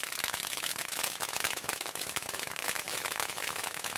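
A string of firecrackers going off in a rapid, unbroken rattle of sharp bangs.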